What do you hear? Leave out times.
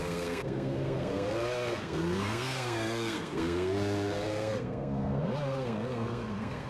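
Dirt bike engines revving hard. Their pitch repeatedly climbs and drops with the throttle as bikes accelerate along the track.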